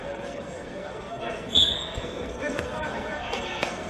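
A referee's whistle blows one short, sharp blast about two seconds in, over the steady voices of the crowd and coaches in the hall. Dull thuds of wrestlers hitting the mat come before and after the whistle.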